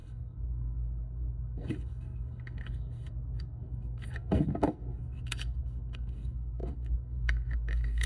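Metallic clicks and clacks of a Glock 43X pistol being worked by hand, its slide and magazine manipulated, with two louder sharp clacks a little past halfway. A steady low hum runs underneath.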